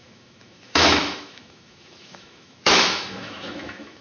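Wooden kitchen cabinet doors being shut twice, about two seconds apart, each a sharp knock that rings out briefly.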